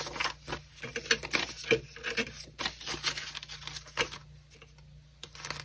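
Canadian polymer banknotes being handled and tucked into a paper cash envelope: faint crinkling and flicking of the plastic bills as a string of short, sharp rustles, with a brief lull about four seconds in.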